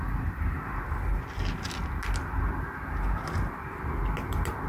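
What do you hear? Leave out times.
Kittens crunching dry cat kibble.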